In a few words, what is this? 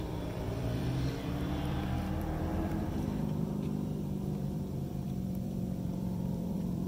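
ATV engine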